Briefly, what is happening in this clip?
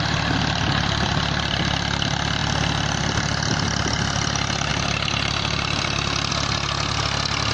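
Massey Ferguson 240 tractor's three-cylinder diesel engine running steadily under load while it drags a tine cultivator and plank leveller through a flooded paddy, with muddy water sloshing around the wheels.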